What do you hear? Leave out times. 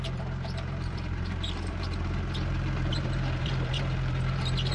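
Tracked excavator's diesel engine running steadily under work, with many short clanks and rattles from its steel tracks and the dirt and stones it moves.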